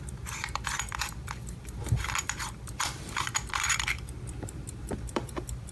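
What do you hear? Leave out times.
Hamilton 992 railroad pocket watch ticking rapidly and steadily, with two bursts of sharp metallic clicking and scraping as its gold case back and bezel are turned and handled, plus a few single clicks.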